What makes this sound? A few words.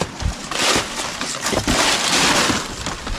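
footsteps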